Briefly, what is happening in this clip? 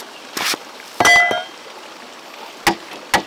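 Hammer driving a steel chisel into a timber post to cut a mortise.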